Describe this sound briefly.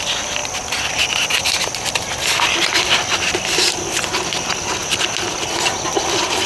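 Paper crinkling and rustling in irregular bursts with sharp little clicks, as paper is rolled and twisted by hand into a musket cartridge, over a steady high-pitched hum.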